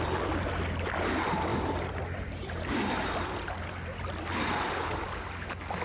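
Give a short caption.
Open-water swimming strokes close to the microphone.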